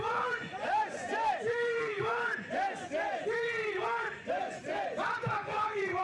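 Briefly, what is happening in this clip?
A crowd of protesters shouting slogans together: many loud voices at once in repeated rising-and-falling calls. They start abruptly and keep going throughout.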